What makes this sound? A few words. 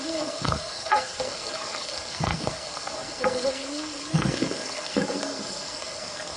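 bamboo sticks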